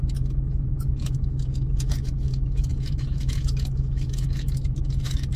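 Irregular light clicks from typing a text on a smartphone's touchscreen keyboard, over a steady low hum inside a car.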